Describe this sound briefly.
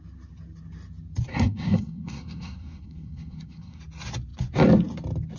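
Socket ratchet and metal tool clicks and clinks as a 14 mm drain bolt is worked loose on a lawn tractor transaxle, with a few louder knocks.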